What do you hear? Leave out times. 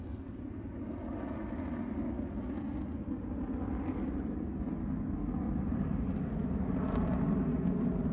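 Jet engine noise from a four-ship formation of F/A-18 Hornet jets flying overhead.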